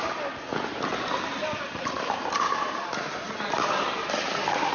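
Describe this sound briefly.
Pickleball rally: paddles striking the hollow plastic ball, sharp pops at irregular intervals, echoing in a large indoor hall, with players' voices throughout.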